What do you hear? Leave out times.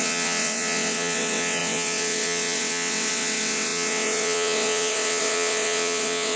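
Electric mixer grinder motor running at a steady high pitch.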